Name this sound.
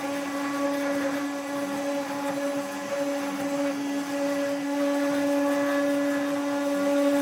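CNC router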